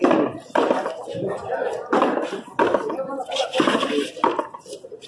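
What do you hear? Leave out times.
A pelota ball being played in a frontón rally: irregular sharp smacks as the ball is struck by hand and hits the wall and the floor, with players' voices underneath.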